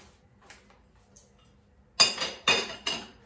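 A small glass bowl of biscuits clinking on a stone kitchen counter: three sharp clinks about two to three seconds in, after a faint soft rustle near the start.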